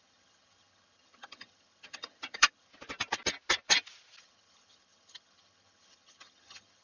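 Wooden hook being tapped home into a hole in the wall, driving its tenon onto a hidden wedge. About one and a half seconds in there is a quick run of a dozen or so sharp knocks, then a few faint ticks.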